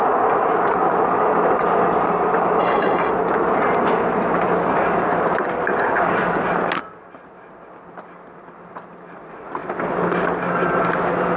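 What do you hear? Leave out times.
A long escalator running, a steady mechanical rumble with scattered sharp clicks.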